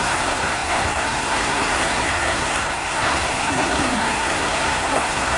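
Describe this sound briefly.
Steady outdoor background noise with faint, indistinct voices of people talking.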